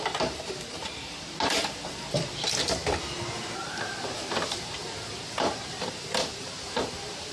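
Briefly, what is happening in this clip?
Irregular clicks, knocks and scrapes of a screwdriver backing screws out of the plastic base of a mixer grinder, with the housing knocked and shifted on a hard floor as it is handled.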